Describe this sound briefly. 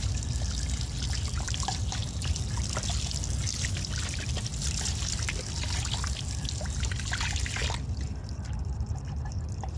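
Water from an outdoor tap running and splashing into a concrete trough as wooden utensils and a wooden cutting board are rinsed under it, with many small splashes and ticks.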